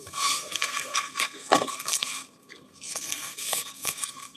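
Gloved hands tearing open and crinkling the plastic wrapper of a trading-card pack: crackling rustles with sharp clicks, in two stretches, the second shorter, with a brief pause between them.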